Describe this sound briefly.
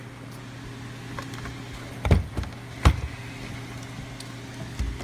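Steady low hum of shop machinery or ventilation.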